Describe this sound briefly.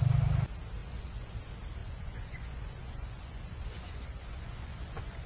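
Steady, high-pitched insect chorus from the riverside vegetation: a shrill continuous trill that does not rise or fall.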